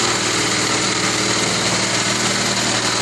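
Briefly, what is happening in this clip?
Small engine of a portable concrete mixer running steadily, turning the empty drum.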